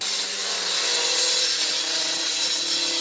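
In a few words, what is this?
circular saw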